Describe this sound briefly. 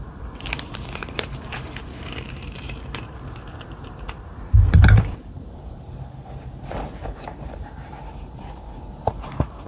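Hands handling small plastic makeup cases and tubes: irregular crinkling, tearing and clicking of plastic as they are opened.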